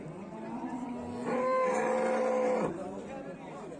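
A calf mooing: one long call held on a steady pitch, loudest for about a second and a half in the middle before breaking off.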